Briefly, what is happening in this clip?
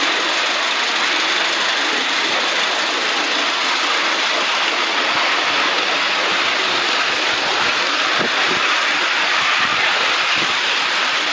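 A ride-on miniature live-steam locomotive, a model of the Britannia-class 4-6-2 No. 70022 Tornado, running at speed with its riding car: a steady rush of wheels on the rails and running noise, heard from the car just behind the engine.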